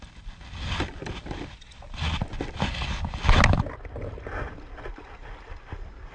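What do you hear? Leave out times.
Spinning reel being cranked while a fish is fought from a kayak, with handling knocks and rustles on the hull and three short, loud bursts of noise.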